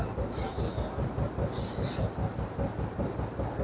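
Automatic high-speed double-line PE T-shirt bag making machine running, with a rapid, even beat of about five strokes a second. Two short hisses come in the first couple of seconds.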